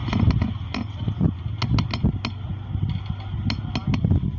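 A steady low rumble under scattered sharp clicks and knocks, the scrapes and snaps of someone climbing a mango tree and handling its branches.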